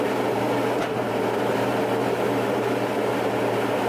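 Steady machine hum over an even hiss, while a frying pan of ground pork and diced potatoes cooks in its added water at low to medium heat.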